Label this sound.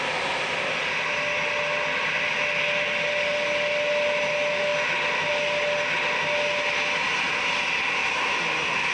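jet airliner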